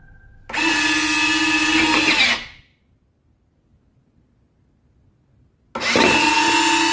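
Electric retractable landing gear of a foam RC model airplane whirring as its small motors run, twice for about two seconds each. The first run leaves the gear retracted and the second extends it again.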